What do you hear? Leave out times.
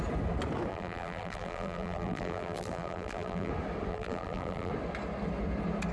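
Four-axle diesel road-switcher locomotive passing close by.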